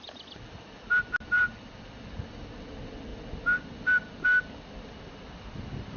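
Dog-training whistle blown in two sets of three short, even pips at one steady pitch, a recall signal that brings the springer spaniel running in.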